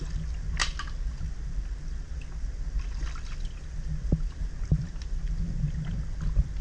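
A wooden dugout canoe and a bamboo pole knocking: a sharp click about half a second in and a few dull knocks later, as a man shifts in the boat and works the pole among mangrove roots. Light water trickling runs beneath, over a steady low rumble.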